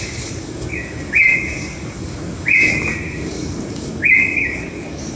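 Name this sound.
bird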